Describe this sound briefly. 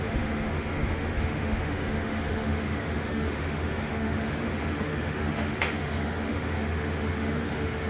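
Steady low hum of kitchen background noise.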